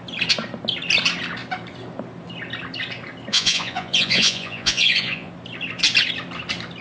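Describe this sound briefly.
A group of caged budgerigars chattering and warbling: a busy, irregular stream of chirps and harsher squawky calls that comes in clusters, over a faint low steady hum.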